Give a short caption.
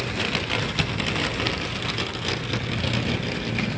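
Model train coal hopper cars rolling along the track, a steady whirring rattle of wheels on rails.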